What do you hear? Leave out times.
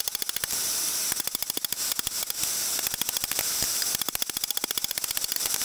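Hand hammer blows on a steel lawnmower blade over a railroad-rail anvil.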